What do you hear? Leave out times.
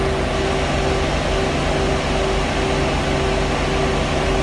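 Single-deck bus's interior fan whirring loudly and steadily with a pulsing hum, over the engine drone of the bus.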